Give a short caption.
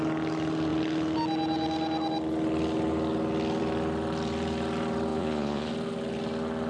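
Kolb Kolbra ultralight's engine and propeller running steadily as the plane taxis on the runway toward the listener.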